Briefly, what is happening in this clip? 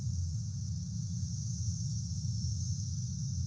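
Chorus of Brood X periodical cicadas (Magicicada): a steady, continuous high buzz with a low rumble underneath.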